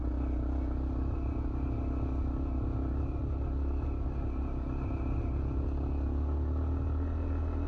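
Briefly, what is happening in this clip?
Yamaha MT-15's 155 cc single-cylinder engine pulling the bike uphill on a rough path.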